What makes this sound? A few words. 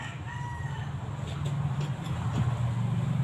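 rooster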